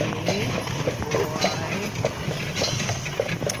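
Carriage horse's hooves clip-clopping at a walk while pulling a carriage, an even beat of a little under two hoof strikes a second.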